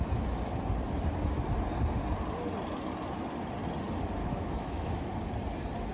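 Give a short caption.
Street traffic: a steady low rumble of vehicles moving along a snow-covered city street.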